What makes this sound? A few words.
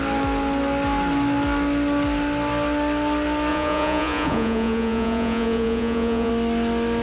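car engine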